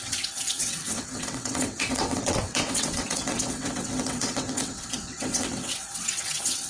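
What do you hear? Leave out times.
Kitchen tap running into a sink while hands are rubbed and rinsed under the stream, with irregular splashes on top of a steady hiss.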